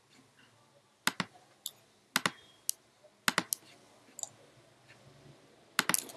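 Computer mouse and keyboard clicks: sharp single and paired clicks about a second apart, with a short quick cluster near the end.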